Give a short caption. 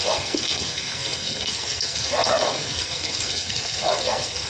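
Onions and whole spices frying in mustard oil in a large thick kadhai. The sizzle is steady.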